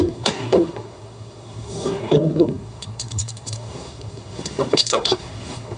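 Socket ratchet and car metalwork clinking and knocking as the tool is handled around the car's bonnet, in a few clusters of sharp metallic clinks, over a steady low hum.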